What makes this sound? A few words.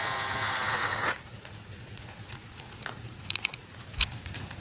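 coffee frother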